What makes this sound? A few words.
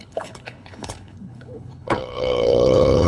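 burp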